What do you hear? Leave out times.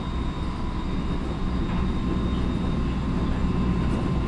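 Running sound heard inside an Odakyu 1000-series electric train with a Mitsubishi GTO-VVVF inverter.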